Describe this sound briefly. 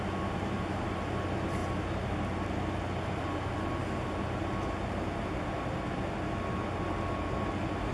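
Steady low mechanical drone of a large container ship under way, its machinery humming under a wash of water and air noise.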